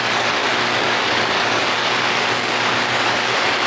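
CB radio receiver hissing with steady static between transmissions on channel 28, with a faint low hum under it.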